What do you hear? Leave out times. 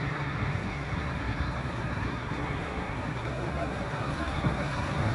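John Deere 8640 tractor's six-cylinder diesel engine running with a steady note, broken by a few brief louder noisy moments.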